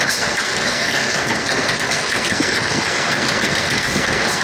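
GCI wooden roller coaster train rolling along the track: a steady rattle of wheels on the wooden track with regular clicks, heard from the back row as the train comes into the station.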